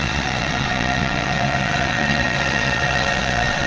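Transport for Wales diesel multiple unit moving slowly past the platform: a steady rumble with a faint humming tone from its engine and drive.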